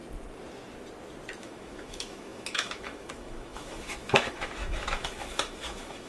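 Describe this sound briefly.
Trading cards and a hard plastic card holder being handled: light clicks and rustles.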